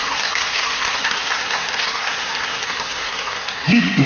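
Arena audience applauding, a dense patter of many hands clapping, with a voice coming in over it near the end.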